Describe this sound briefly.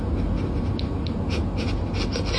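A cat snoring.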